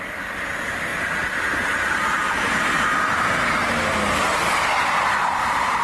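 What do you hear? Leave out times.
Train passing through the station at speed.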